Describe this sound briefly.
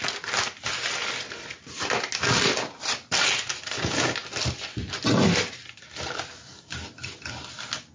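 Parchment paper crinkling and rustling in irregular bursts as hands press and pat crumbly dough flat on it.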